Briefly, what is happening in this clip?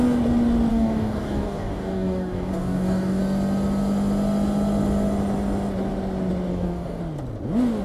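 Honda CB650R inline-four engine running on the road, holding steady revs.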